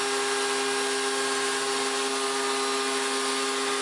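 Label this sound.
power tool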